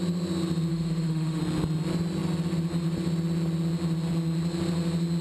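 Quadcopter's electric motors and propellers buzzing steadily at a constant pitch, heard close up from a camera mounted on its frame.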